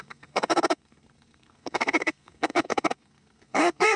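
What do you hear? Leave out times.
Mallard duck call blown by a hunter: several runs of loud hen quacks, the longest about ten quacks that trail off in volume, with rapid chattering feed-call clucks between the runs.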